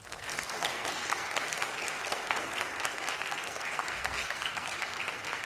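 Audience applauding: the clapping starts suddenly and builds within about half a second, then holds steady and dense.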